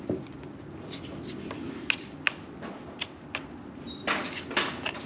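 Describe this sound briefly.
A wooden stick scraping and tapping as thickened West System epoxy fairing compound is spread and pressed into a fibreglass crease.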